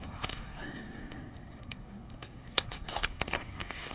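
Clear plastic packaging bag crinkling and rustling as it is handled and opened, in scattered short crackles and light clicks, busier near the end.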